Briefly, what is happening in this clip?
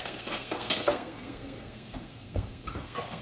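Scattered clinks and scrapes of a utensil working at a halved pineapple as its flesh is scooped out.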